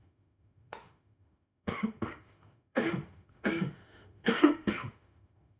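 A man sick with COVID-19 and a sore, inflamed throat coughing: one short cough about half a second in, then a fit of about five harsh coughs.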